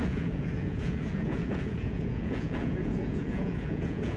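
Class 104 diesel multiple unit under way, heard from the driving cab: a steady, heavy rumble of its underfloor diesel engines and running gear, with irregular sharp clicks as the wheels run over the track.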